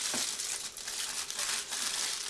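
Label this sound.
aluminium foil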